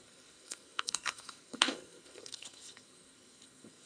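Light clicks and taps from paper crafting by hand: a liquid glue bottle and cardstock strips handled, set down and pressed onto a work mat. There is a quick cluster of clicks just after a second in and the loudest tap comes about two seconds in.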